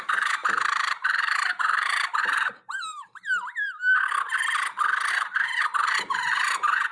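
Wild turkey fight sequence on a mouth call: rapid, raspy fighting purrs, broken a little past two and a half seconds in by a few swooping squeals, then more raspy purring.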